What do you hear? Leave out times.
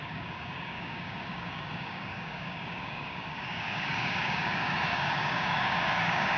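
Airbus A321-211's CFM56-5B turbofan engines running at taxi thrust.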